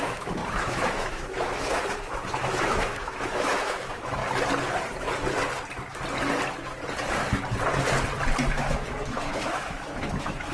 Rue de Frameries, Mons, Belgium - Exploring a flooded mine
We are exploring a flooded underground mine. In first, we cross a tunnel with few water (0:00 to 19:00 mn) and after we are going deep to the end of the mine with boats. It's a completely unknown place. The end is swimming in a deep cold 4 meters deep water, a quite dangerous activity. Because of harsh conditions, the recorder stopped recording. So unfortunately it's an incomplete recording.
December 2017